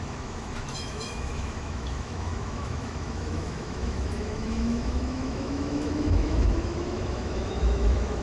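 Electric tram (Škoda ForCity Smart Artic) accelerating, heard from inside the passenger cabin: the low wheel-and-rail rumble grows louder, and the traction motor whine rises steadily in pitch over the second half. A brief high beep sounds about a second in.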